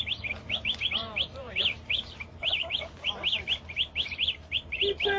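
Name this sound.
bird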